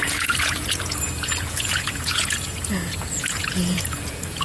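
Shallow muddy pond water sloshing and trickling in soft, irregular splashes as hands grope through the mud and feet wade.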